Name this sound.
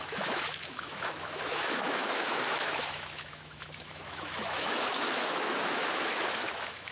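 sea waves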